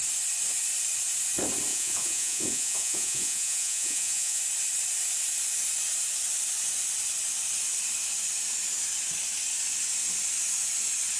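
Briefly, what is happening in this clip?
Electric pressure cooker venting steam through its pressure-release valve after cooking: a loud, steady hiss.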